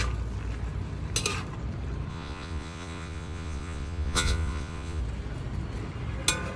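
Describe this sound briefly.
Leafy greens and minced pork sizzling in a wok while being stir-fried, over a steady low rumble. A metal spatula scrapes the wok and strikes it with sharp clinks now and then.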